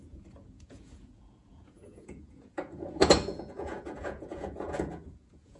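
Small metal clicks and scraping as a 7 mm nut driver fits and threads a gas jet into a hob burner, with one louder clatter about three seconds in.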